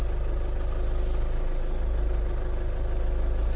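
Car engine running steadily with a low hum, heard from inside the car's cabin.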